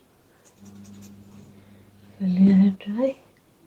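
Mostly near silence, with faint rubbing of hands through wet hair, then a short murmured sound from a woman's voice about two and a half seconds in.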